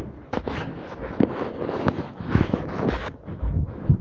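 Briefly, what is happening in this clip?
Footsteps with scattered knocks and rustles, coming at uneven intervals.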